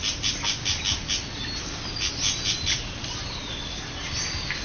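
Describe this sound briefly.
Birds chirping.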